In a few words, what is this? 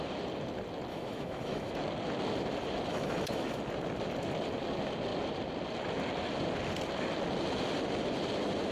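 wind noise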